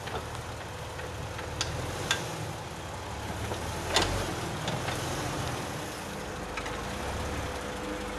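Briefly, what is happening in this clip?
Off-road Jeep engine running steadily, with scattered sharp knocks and clicks.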